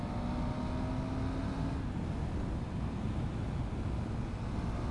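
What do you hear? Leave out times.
KTM Duke 390's single-cylinder engine accelerating through the gears.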